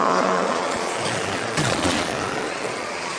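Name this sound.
voice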